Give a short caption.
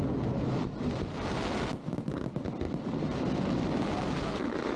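Aerial fireworks in the closing stage of a show.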